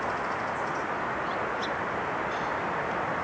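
Steady, even outdoor hiss with small birds chirping briefly: a quick run of chirps near the start, then a couple of single calls later on.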